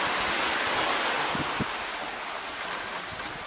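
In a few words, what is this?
sea waves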